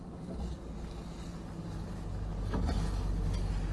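Truck engine and tyre rumble heard from inside the cab while the truck rolls slowly along a grass lane, a steady low drone that grows louder about halfway through.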